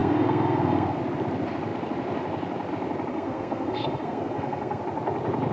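Motorcycle engine running at low revs as the bike rolls slowly, dropping a little lower about a second in. A brief high chirp sounds near the middle.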